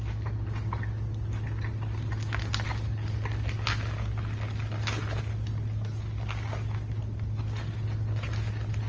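A person chewing and biting a sandwich close to the microphone: faint crunches and mouth clicks spread through, a few louder ones in the middle, over a steady low hum.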